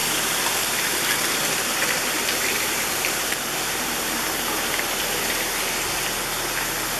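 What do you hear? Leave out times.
Large stationary engine running steadily in the engine house: a dense, even mechanical rush with a constant low hum underneath.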